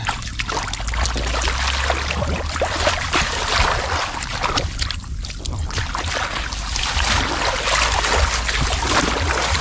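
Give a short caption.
Hands splashing and sloshing through shallow, muddy water in irregular surges while groping for fish.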